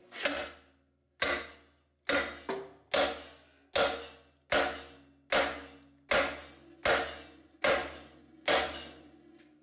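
Sledgehammer striking a welded-on steel bracket on a tractor frame, about a dozen heavy blows a little under a second apart, each ringing out. The blows are meant to break the edge-ground weld free.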